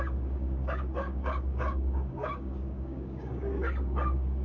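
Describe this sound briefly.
A dog barking repeatedly in short, sharp barks at irregular intervals, some in quick runs of two or three, over a steady low hum.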